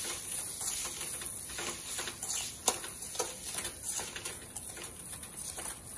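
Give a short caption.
Perforated steel spatula scraping and knocking against an aluminium kadai as a thick brinjal curry is stirred, with sharp clinks here and there.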